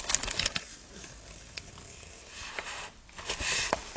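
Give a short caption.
Paper packaging handled close up: honeycomb paper wrap and tissue paper crinkling, rustling and tearing in short irregular bursts with brief pauses.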